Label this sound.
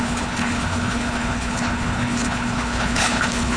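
handling noise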